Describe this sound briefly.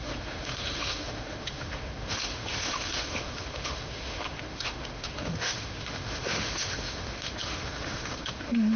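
Close-up eating sounds of grilled pig ribs: biting, tearing meat off the bone and wet chewing, with many short smacks and clicks.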